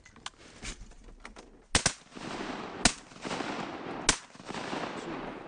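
Shotgun blasts at ducks coming in: three sharp reports about a second apart, the first one doubled, each followed by a long echo.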